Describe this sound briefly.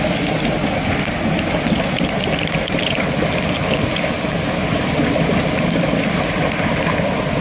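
Fast-flowing stream rushing steadily over rapids.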